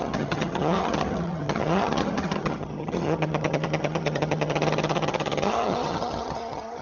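A vehicle engine revving in repeated blips, its pitch rising and falling several times. It is then held at a steady high pitch with a fast stutter, gives one more blip and fades out near the end.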